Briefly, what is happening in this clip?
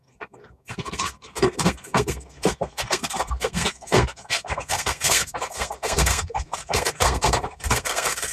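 Metal bar clamps being set and tightened around a glued wooden drawer box during glue-up: a string of knocks, clicks and scrapes of metal on metal and wood, with a few louder clunks.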